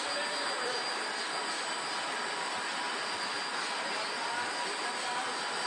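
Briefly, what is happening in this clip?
Plastic blow moulding machine running: a loud, steady machine hiss with a few faint, steady high whines.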